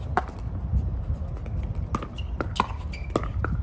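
Pickleball paddles striking the plastic ball during a doubles rally: about five sharp pocks, irregularly spaced, over a steady low rumble.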